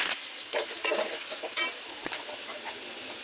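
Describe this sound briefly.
Food frying in hot oil in an electric skillet.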